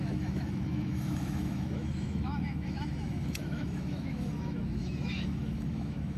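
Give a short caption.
Steady low engine hum.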